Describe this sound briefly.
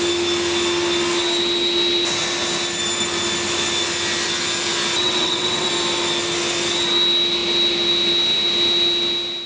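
Table saw running while making bevelled rip cuts through hardwood strips: a steady motor hum with a high whine over the noise of the blade in the wood.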